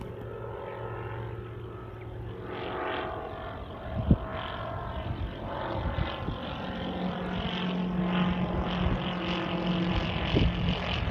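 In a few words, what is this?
airplane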